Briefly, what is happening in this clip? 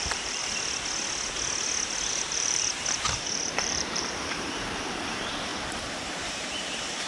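Rainforest ambience.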